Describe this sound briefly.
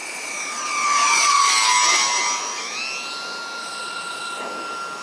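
Electric radio-controlled model airplane flying past.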